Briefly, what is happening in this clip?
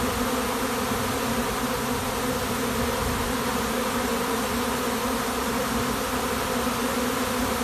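A swarm of honey bees moving into a bait hive, thousands of bees in the air at once making a steady, dense buzz.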